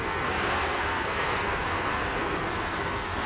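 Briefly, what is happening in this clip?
Steady roar of an indoor ice rink during a hockey game.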